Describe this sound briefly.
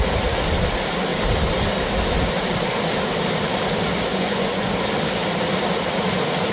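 Small waterfall spilling into a rock pool: a steady rush of falling water.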